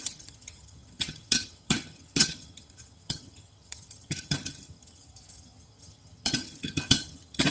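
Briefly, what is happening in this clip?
Popcorn popping in hot oil in a covered pot: irregular sharp pops and taps of kernels against the pan and its glass lid, coming in quick clusters.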